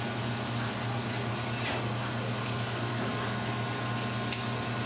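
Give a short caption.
Steady hum and whir of commercial kitchen machinery, such as refrigeration and ventilation.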